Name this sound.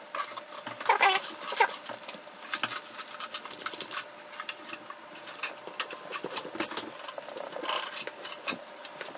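plastic film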